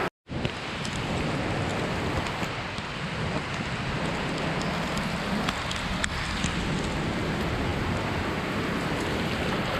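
Heavy rain falling steadily on a muddy puddle and wet ground. The sound cuts out for a moment just after the start.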